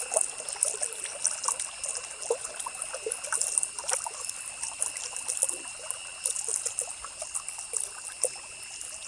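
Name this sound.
ballpoint pen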